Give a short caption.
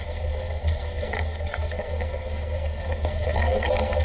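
Mountain bike ridden over a rough grassy trail, heard from a handlebar-mounted camera.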